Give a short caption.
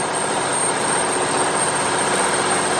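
Engine of a Bangkok canal passenger boat running steadily at speed, a constant drone heard on board, over the rush of water and wind.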